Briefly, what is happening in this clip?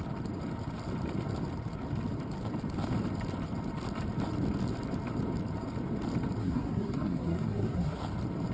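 Steady low rumble of wind and road vibration picked up by a handlebar-mounted GoPro Hero 2 on a bicycle riding over a paved path, with a few faint ticks.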